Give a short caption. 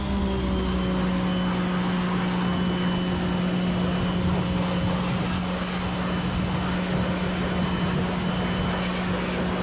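Giraffe Tools Grandfalls electric pressure washer running, a steady motor hum under the loud hiss of its water jet spraying a car wheel.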